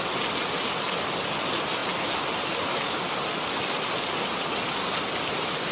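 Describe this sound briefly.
Steady rain falling: an even hiss, with the odd single drop ticking out a little louder.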